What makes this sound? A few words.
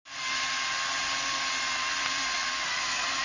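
chainsaw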